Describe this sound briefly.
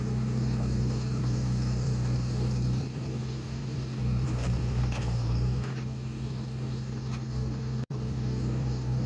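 JCB backhoe loader's diesel engine running steadily under load while the backhoe arm digs soil.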